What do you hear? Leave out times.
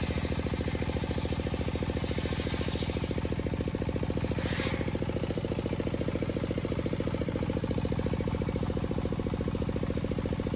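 Large circular saw ripping a dry teak beam.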